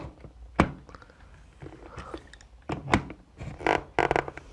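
Adjustable spanner working a brass compression adaptor into the threaded inlet of a plastic concealed shower valve body as it is tightened: a few faint, sharp metal clicks and knocks, with a brief scrape about four seconds in.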